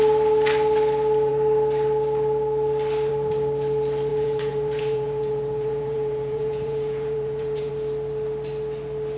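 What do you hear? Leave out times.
A bell or chime tone ringing out and slowly fading away, one clear pitch with a fainter higher overtone.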